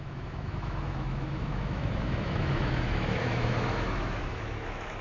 Sound effects > Vehicles
A bus passes by
bus-stop, Passing